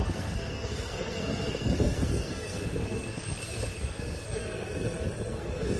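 Kingtech K100TP model turboprop engine running on the ground in a Pilatus PC-21 RC model, giving a steady high whine over a low rumble.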